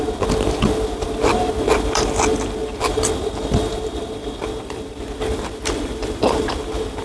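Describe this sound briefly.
Close-up eating sounds: a person chewing and crunching mouthfuls of rice and side dishes eaten by hand, with many sharp wet clicks and smacks.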